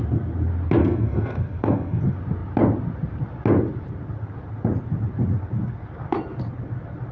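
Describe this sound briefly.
A metal rod knocking against a metal sand-casting moulding flask.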